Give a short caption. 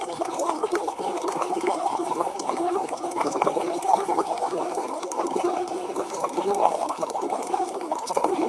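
Water boiling in a stainless steel pot: a steady bubbling.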